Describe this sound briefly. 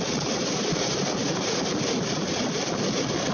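Passenger train running, heard from an open carriage window: steady wind rush and rumble of the wheels on the rails.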